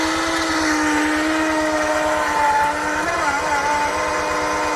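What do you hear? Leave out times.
Winch hauling a cable under heavy load to roll a log.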